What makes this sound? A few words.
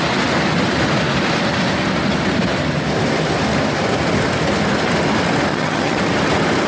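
model train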